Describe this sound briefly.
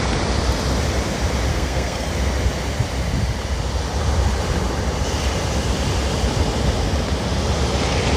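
Small shore-break waves washing steadily onto a sand beach, with wind noise on the microphone.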